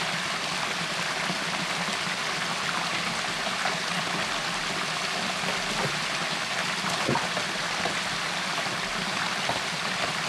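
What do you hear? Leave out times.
Forest stream flowing steadily over rocks, with a small cascade.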